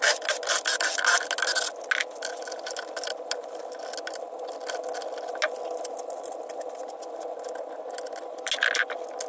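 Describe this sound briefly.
Scattered clicks, clinks and short scrapes of hand tools and metal parts being handled.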